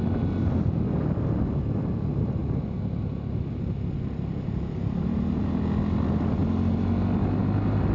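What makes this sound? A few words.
scooter engine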